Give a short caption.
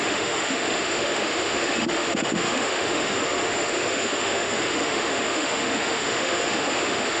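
Steady wash of a stream's flowing water.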